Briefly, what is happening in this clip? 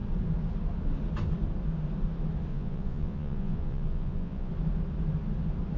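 Steady low rumble of a TTC streetcar running, heard from inside the car.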